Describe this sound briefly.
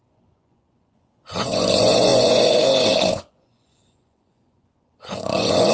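A man snoring heavily in his sleep, mouth open.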